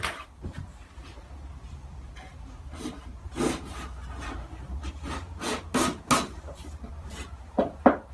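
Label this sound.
wood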